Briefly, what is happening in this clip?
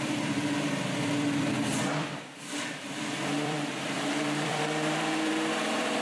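Freshly rebuilt small-block Chevy V8 with Holley Sniper fuel injection running just after its first start-up.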